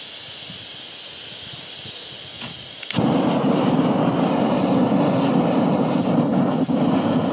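Backpacking canister gas stove: gas hissing from the open burner, then a sharp click about two and a half seconds in as it lights. After that the flame burns with a louder, steady rush.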